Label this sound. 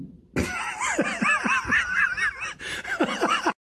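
laughter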